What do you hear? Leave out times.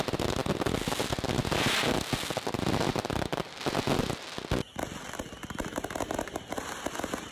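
Consumer fireworks going off in a dense run of pops, crackles and bangs.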